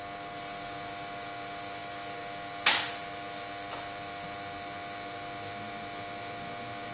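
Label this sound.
mains hum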